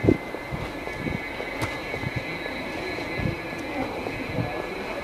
Soundscapes > Indoors
Rail Station Ambiance
Old recording, made probably with phone, during one of my 2015's walks around Gdynia. #0:37 Train horn #1:30 Station hall
rail, station, ambiance